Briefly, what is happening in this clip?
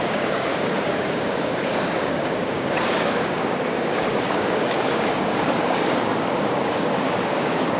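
Shallow sea water lapping and washing over flat beach rock at the shoreline, a steady faint wash with a few brief sharper splashes.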